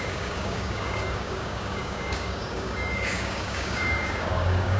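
Reversing beeper of a radio-controlled construction model beeping repeatedly, about once a second, over a low rumble that grows louder near the end.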